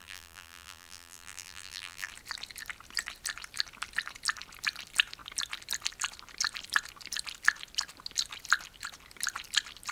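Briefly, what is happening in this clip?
A maltipoo lapping water from a ceramic bowl.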